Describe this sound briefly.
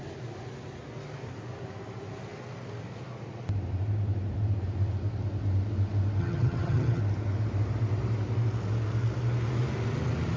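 Pack of dirt-track race cars running laps on the oval, their engines making a continuous loud drone.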